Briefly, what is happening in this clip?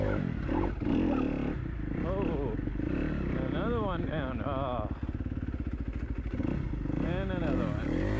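Dirt bike engine running while it is ridden along a trail.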